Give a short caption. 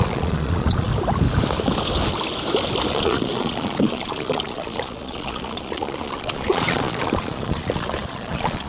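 Wind rumbling on the microphone in gusts over the lapping of small waves on a stony shore.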